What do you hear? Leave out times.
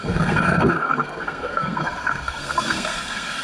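Scuba diver breathing through a regulator underwater: a hiss on each inhalation.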